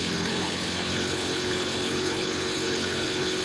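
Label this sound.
motorcycle engine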